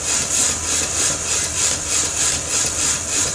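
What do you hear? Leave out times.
Restored Stuart model beam engine running smoothly on compressed air.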